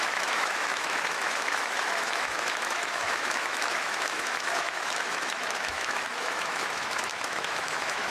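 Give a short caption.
A large audience applauding steadily and without a break at the close of a speech.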